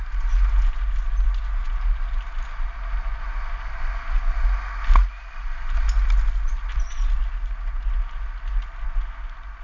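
Mountain bike descending a dirt singletrack, heard from a rear-facing action camera on the rider's helmet: heavy wind rumble on the microphone over a steady hiss and rattle of tyres and bike on the dirt, with scattered small clicks. One sharp knock about five seconds in.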